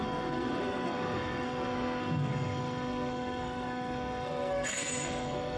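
Steady electric hum of a hydraulic baler's power unit running, with a short clatter about five seconds in and a low thump at the very end as scrap material is pushed into the baler.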